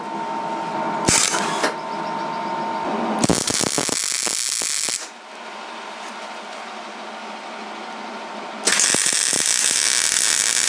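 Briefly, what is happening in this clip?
MIG welder arc crackling as a bead is run around a steel hydraulic fitting welded into a cylinder port.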